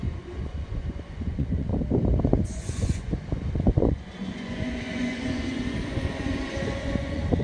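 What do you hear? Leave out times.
A Class 455 electric multiple unit running past and away along the platform.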